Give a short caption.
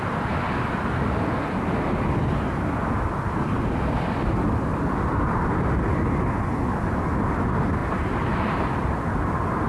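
Distant diesel engines of a heritage first-generation diesel multiple unit running as the train approaches.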